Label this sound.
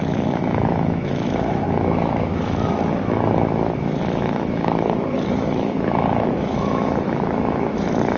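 cat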